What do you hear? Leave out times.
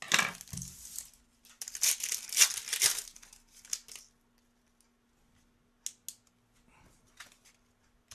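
Trading card packs being torn open, the wrappers crinkling, with light rustles and clicks of cards being handled.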